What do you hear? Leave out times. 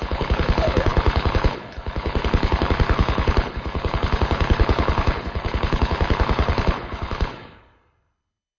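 M16 rifle firing on full automatic.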